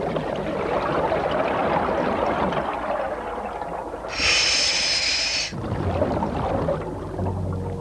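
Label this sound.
scuba regulator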